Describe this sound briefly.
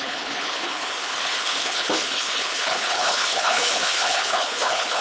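Chopped onion frying in a pan.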